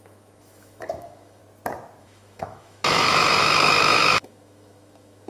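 Electric mini chopper motor whirring for about a second and a half as it purées bananas, starting and stopping abruptly. A few soft knocks of handling come before it.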